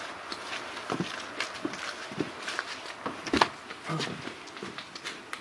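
Footsteps walking, with irregular scuffs and knocks and one sharper knock about three and a half seconds in.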